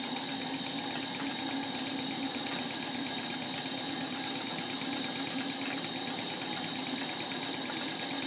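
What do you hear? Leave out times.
Stuart 10H single-cylinder horizontal model steam engine running fast on live steam, a steady rapid mechanical beat. It is running on low steam pressure, just after starting and with the steam turned down.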